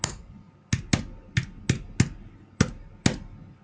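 Keyboard keys tapped one at a time, about nine presses at an uneven pace, as a phone number is typed in. The presses stop about half a second before the end.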